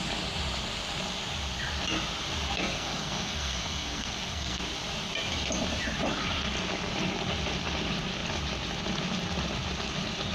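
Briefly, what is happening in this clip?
Nanpuri dough deep-frying in hot refined oil in a metal kadai.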